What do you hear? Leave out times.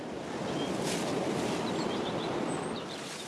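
A steady rushing noise, like surf, that swells and fades.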